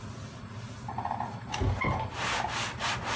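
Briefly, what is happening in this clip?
Car body panel being block-sanded by hand.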